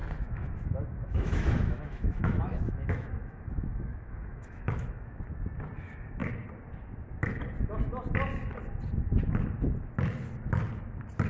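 A basketball bouncing on a paved court during a pickup game: irregular sharp bounces throughout, with the loudest pair near the end, over players' voices.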